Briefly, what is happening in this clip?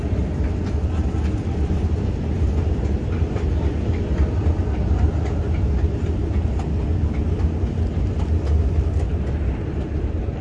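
Long station escalator running, a steady low rumble heard while riding it.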